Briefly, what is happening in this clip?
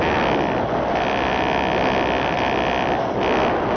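Model airplane's OS 40 glow engine and propeller running in flight, picked up by a small camera microphone on the airframe, loud and mixed with wind rush. The engine note shifts several times.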